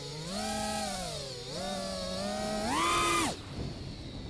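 FPV quadcopter's Butterflight 2207 brushless motors whining, the pitch rising and falling with the throttle. A loud burst of throttle about three seconds in pushes the whine up sharply, then it drops away.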